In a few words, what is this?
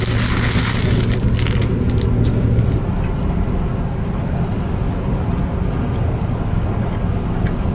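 train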